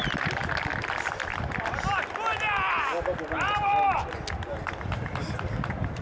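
Men shouting on a football pitch in celebration just after a goal, with short calls that rise and fall in pitch, loudest about two and a half and three and a half seconds in, over scattered sharp knocks.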